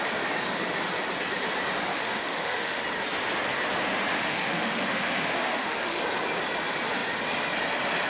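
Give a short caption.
Freight train of covered hopper cars rolling past: a steady rumble and clatter of steel wheels on rail, with a faint high wheel squeal coming and going.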